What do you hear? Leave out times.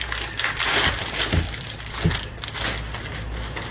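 Thin clear plastic bag crinkling and rustling as a rolled diamond painting canvas is handled and slid out of it.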